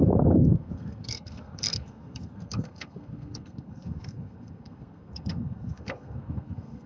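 Hand ratchet with a socket extension clicking in scattered short strokes while a nut on the accelerator motor's mounting bracket is tightened. A short low rumble comes right at the start.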